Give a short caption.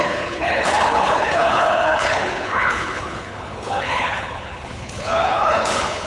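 Badminton rally.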